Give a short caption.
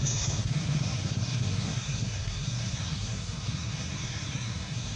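A motorcycle passing by.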